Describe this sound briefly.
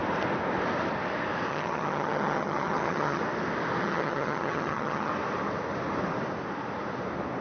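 Semi truck diesel engine running, with wind on the microphone.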